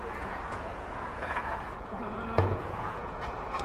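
Steady outdoor background noise with faint voices, and one dull thump about two and a half seconds in.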